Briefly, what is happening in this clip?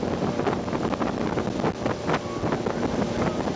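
Tow boat's engine running steadily at speed, with the rush of wind and water.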